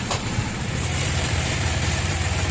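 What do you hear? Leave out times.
Band sawmill running, its blade sawing lengthwise through a teak log.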